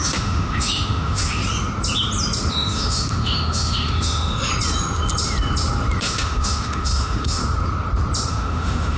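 Birds chirping over and over, faint: many short, quick falling chirps, with a few light clicks now and then.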